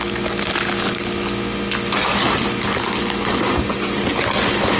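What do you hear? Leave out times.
Trading-card pack wrapper crinkling and tearing as it is opened by hand.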